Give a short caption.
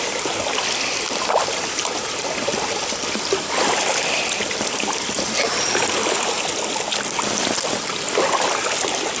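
Kayak paddle strokes in calm river water: a steady trickling and splashing of water off the paddle blades, with many small irregular splashes and drips.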